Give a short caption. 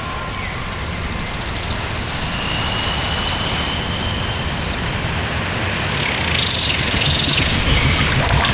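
Outdoor nature ambience that slowly gets louder: a soft, steady rush of water with short, high insect chirps repeating over it.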